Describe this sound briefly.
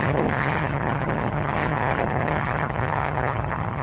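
Engine noise of an aircraft taking off, a steady rush that slowly fades as it climbs away, with wind buffeting the microphone.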